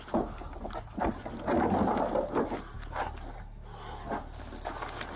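Scuffling during an arrest: clothing and fabric rustle and rub against a body-worn camera's microphone, with irregular knocks against a plastic recycling bin, the sharpest about a third of a second in.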